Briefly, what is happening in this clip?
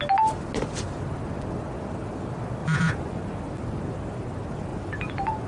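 Smartphone chat-app sounds.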